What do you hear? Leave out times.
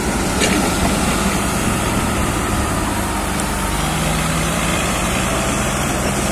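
Heavy diesel machinery running steadily: a Caterpillar 120H motor grader's engine close by and a backhoe loader working.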